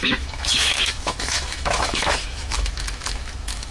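Paper pages of a picture book being turned by hand: a series of short rustles and crinkles as the page is lifted, swept over and smoothed down.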